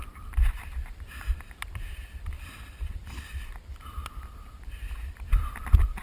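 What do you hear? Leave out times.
A runner's footfalls and heavy breathing close to a head-mounted camera, over wind rumble on the microphone, as he steps along the beams of a raised obstacle frame.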